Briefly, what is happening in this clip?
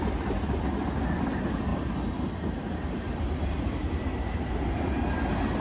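Norfolk Southern freight train of gondola cars rolling past, its steel wheels running on the rails as a steady noise.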